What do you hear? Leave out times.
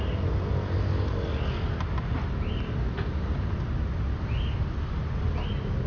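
Steady low rumble of street traffic.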